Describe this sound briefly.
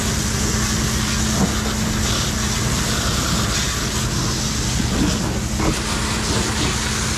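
Steady rushing hiss of a firefighter's hose nozzle spraying water at a shed fire, with a low steady hum underneath and a few light knocks.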